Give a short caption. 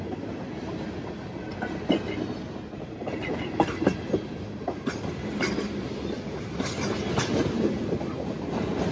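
Freight cars of a long train rolling past.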